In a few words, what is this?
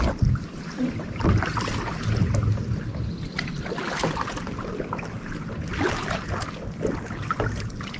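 kayak paddle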